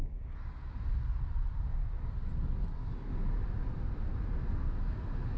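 Low, steady rumble of a car driving, heard from inside the cabin: road and engine noise. A lighter hiss joins under half a second in.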